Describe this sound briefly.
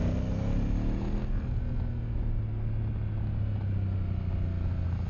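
Honda Africa Twin CRF1000L's 998 cc parallel-twin engine pulling the bike around a track, with heavy wind rumble on the bike-mounted camera's microphone.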